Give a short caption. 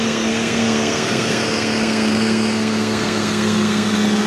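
A light pro stock pulling tractor's 466 cubic inch, 1600 horsepower engine at full throttle under load, dragging a 40,000 lb weight-transfer sled.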